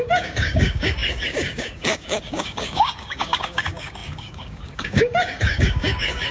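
Snickering, giggling laughter over a fast clicking patter. The same stretch of sound repeats about five seconds later, as in a looped comedy sound track.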